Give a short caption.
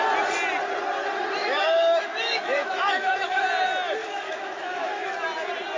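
A large crowd of men shouting as they advance.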